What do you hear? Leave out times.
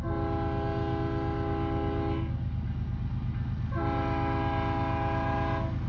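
A loud, steady rushing noise.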